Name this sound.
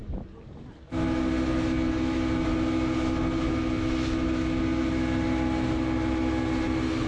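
boat engine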